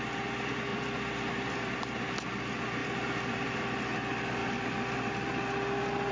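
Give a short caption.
Tractor-mounted pruning machine running: the tractor engine and the pruner's cutter drive give a steady whine, growing louder as the machine comes closer.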